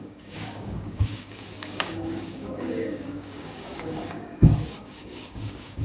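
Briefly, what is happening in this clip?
Electric iron rubbing and sliding over a paper interfacing sheet laid on fabric, pressing it on, with rustling as a hand smooths the sheet. There are a few knocks.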